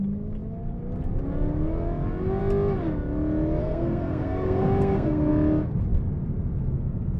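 BMW E93 M3's V8 with its exhaust valves open, heard from inside the cabin under hard acceleration: the revs climb, dip for a quick upshift about two and a half seconds in, climb again, then fall away as the throttle lifts about five seconds in, leaving a low cruising drone.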